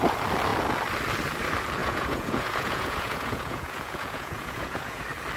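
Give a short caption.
Wind rushing over a moving phone's microphone with vehicle and road noise beneath, as it travels along a city street.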